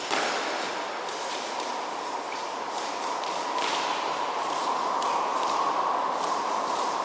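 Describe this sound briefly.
Boxing gloves striking and feet shuffling on a gym floor during a punching drill.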